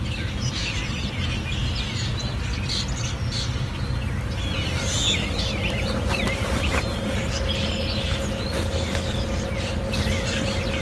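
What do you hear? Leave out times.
A faint mix of wild songbirds calling and chirping in scattered short phrases over low outdoor background rumble, with a faint steady hum underneath.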